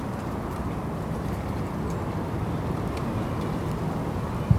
Contención Island Day 34 outer northwest - Walking to the sounds of Contención Island Day 34 Sunday February 7th
The Drive Westfield Drive Parker Avenue Brackenfield Road Salters Road
Sleet driven on the wind
through the treetops
Father and son
kick a yellow football
back and forth
it skids through puddles
Two mistle thrushes move off